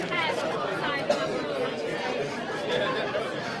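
Background chatter of several voices in a busy room, with no single voice standing out.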